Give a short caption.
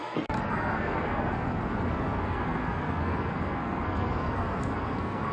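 City street traffic noise.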